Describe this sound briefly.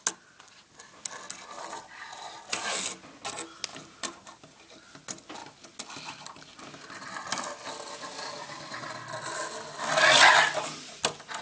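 Tech Deck fingerboard rolling and scraping on a wooden surface, with many sharp clicks and clacks as the board is popped and lands.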